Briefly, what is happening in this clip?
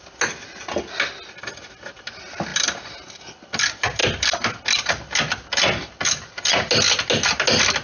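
Ratchet wrench clicking in quick repeated strokes as a 13 mm bolt is backed out of a fiberglass spring guard.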